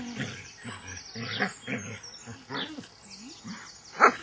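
A dog vocalising in short, rising-and-falling grumbling whines, with one loud bark about four seconds in.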